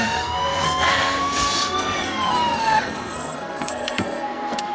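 An emergency vehicle siren wailing: a long slow rise in pitch that peaks about two seconds in, then falls and fades out. A few sharp clicks come near the end.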